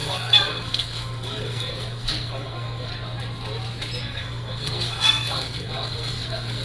Beigan Township, Taiwan - In the convenience-store
In the convenience-store
馬祖列島 (Lienchiang), 福建省 (Fujian), Mainland - Taiwan Border